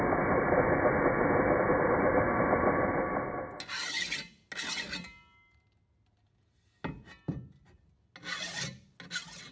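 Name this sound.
power tools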